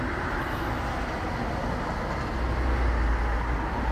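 Outdoor road traffic noise: a steady rushing with a low rumble that grows louder past the middle, as a heavier vehicle approaches.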